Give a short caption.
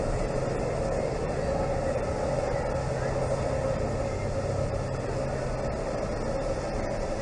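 Steady low drone of the lake freighter Indiana Harbor's diesel engines, four 20-cylinder General Motors diesels, as the ship passes close by under way.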